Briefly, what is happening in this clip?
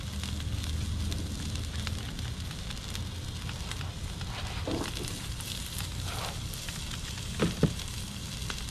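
A thick New York strip steak sizzling steadily on a Blackstone griddle.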